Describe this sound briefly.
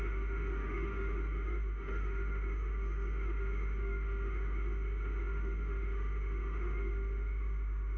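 Aprilia Tuono Factory 1100's V4 engine running steadily at low speed through a baffled Austin Racing GP1R exhaust can, heard close up from an onboard camera.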